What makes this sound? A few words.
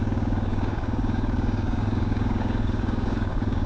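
motorcycle engine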